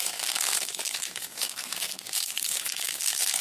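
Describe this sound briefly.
Foil wrapper of a Panini Rookies and Stars football card pack crinkling in the hands as it is crumpled and pulled open, a dense, irregular run of crackles.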